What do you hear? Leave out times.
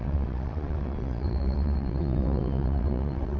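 Metro-North electric commuter train rolling slowly over curved track and switches: a steady low rumble.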